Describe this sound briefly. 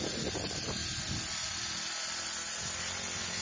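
Small gas engine of a child's mini dirt bike buzzing steadily as it rides along, with an uneven low rumble underneath.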